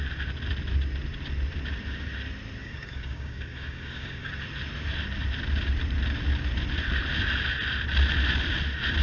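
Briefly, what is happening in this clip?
Motorcycle riding with heavy wind rumble on the microphone.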